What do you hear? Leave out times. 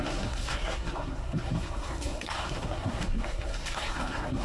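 A wooden paddle dipping and pulling through shallow canal water beside a small wooden rowboat, with irregular splashes and light knocks.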